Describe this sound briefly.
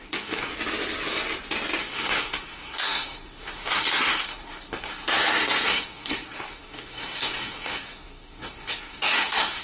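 Clear plastic parts bags and a polystyrene foam packing insert being handled, giving irregular rustles and crinkles.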